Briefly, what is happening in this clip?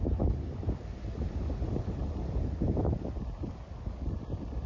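Wind buffeting the microphone: a steady low rumble.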